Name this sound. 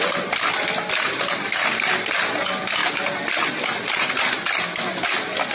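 clacking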